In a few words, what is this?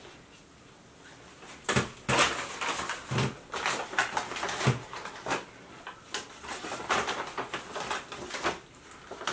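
paper bag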